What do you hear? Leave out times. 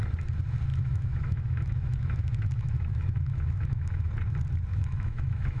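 Rally car driving fast on a gravel stage: engine running with gravel noise, heard from a camera outside the car with heavy wind rumble on the microphone.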